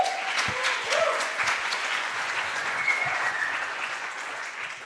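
Audience applauding, the clapping tapering off near the end.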